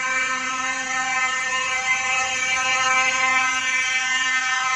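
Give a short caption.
Simplex fire alarm horns sounding steadily without a break during a system test.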